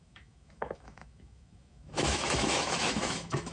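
Tissue paper crinkling and rustling as a sneaker is wrapped back into its box, starting about one and a half seconds in after a few faint taps.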